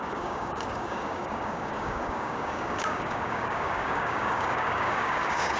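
A shotgun being handled and loaded at a shooting bench, with one sharp click about two and a half seconds in, over a steady low outdoor noise.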